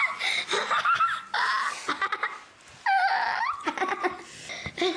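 Children laughing and giggling, on and off, in high wavering voices.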